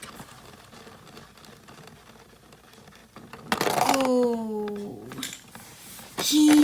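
A Beyblade top winding down on the stadium floor, a faint whirring rattle, for the first half. Then a child's voice gives drawn-out wordless exclamations: one falling in pitch about halfway through, and a louder held one near the end.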